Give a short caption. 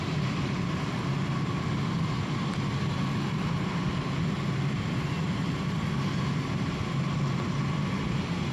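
A B-52H Stratofortress's eight TF33 turbofan engines whine loudly at close range as the bomber taxis past, with several steady high tones over a rush. After a cut they are heard from afar as a low rumble.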